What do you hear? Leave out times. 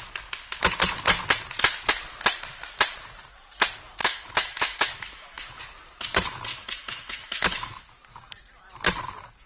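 Paintball markers firing in rapid strings of shots, burst after burst with short gaps, some strings close and loud and others farther off.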